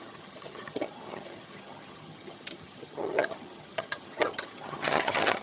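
Sphagnum moss being pulled apart by hand and pressed into a glass goblet: a few light clicks and short rustles, getting busier near the end.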